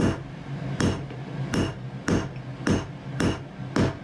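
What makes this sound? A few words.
hammer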